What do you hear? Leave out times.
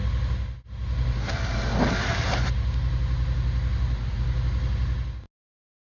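Yamaha Wolverine X4 side-by-side's twin-cylinder engine idling with a steady, even low pulse.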